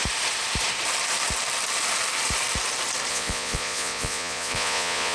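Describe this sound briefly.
Shrimp and bean sprouts in chili seasoning sizzling in a hot frying pan.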